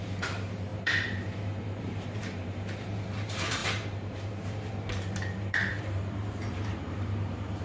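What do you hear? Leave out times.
Scattered light clicks and clinks over a steady low hum.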